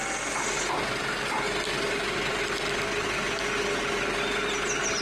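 Aerial-platform (skylift) truck running with a steady hum and noise while its hydraulic boom raises the basket. There are a few light clicks, and a bird chirps near the end.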